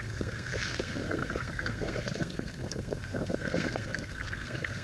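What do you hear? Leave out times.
Lake water lapping and splashing close to the microphone.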